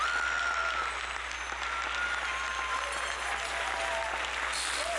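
A studio audience applauding steadily, with cheers and whistles over the clapping.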